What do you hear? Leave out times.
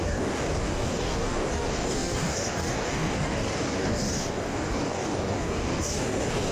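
Surf breaking over shoreline rocks, with wind buffeting the microphone: a loud, steady roar.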